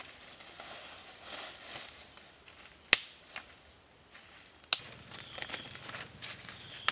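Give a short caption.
Steady high-pitched insect drone, with faint rustling and three sharp clicks.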